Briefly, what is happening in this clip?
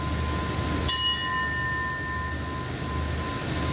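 A stopped passenger train's diesel engine runs steadily at the platform with a low pulsing hum.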